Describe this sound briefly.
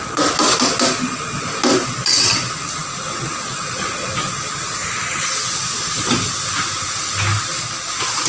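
Metal spoon scraping and clinking against a stainless steel pan in quick repeated strokes, stirring diced carrots and ham frying in oil and butter, over a steady sizzle.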